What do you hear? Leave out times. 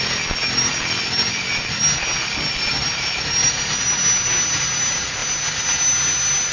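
A steady high whine over a hiss-like noise.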